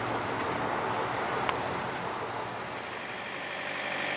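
Steady engine hum of a diesel truck idling, mixed with general outdoor noise; a single sharp click about one and a half seconds in, and a thin steady whine comes in near the end.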